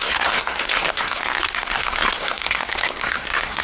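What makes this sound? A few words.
applause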